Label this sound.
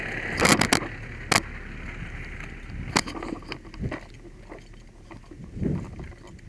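fire engine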